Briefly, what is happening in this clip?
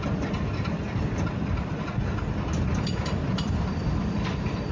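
Express train's coaches rolling over the rails on a curve, heard from an open coach doorway.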